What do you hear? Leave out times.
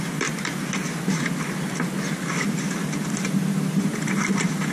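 Paper and plastic packaging being handled and pulled apart by hand, with scattered sharp crackles and rustles.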